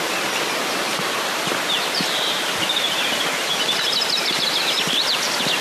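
A songbird singing a long run of rapid high notes and trills from about one and a half seconds in. Underneath are a steady outdoor hiss and scattered footsteps on a wet gravel track, with a sharp knock just after the start.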